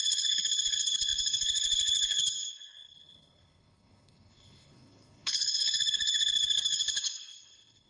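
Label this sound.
woodpecker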